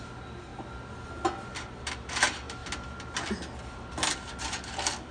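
Coins clinking in the metal coin tray of a laundromat change machine as a hand picks them out: about six separate sharp clinks, over a steady faint hum.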